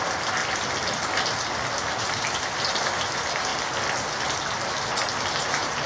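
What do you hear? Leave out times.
Rain falling steadily, with individual raindrops ticking sharply and irregularly close by.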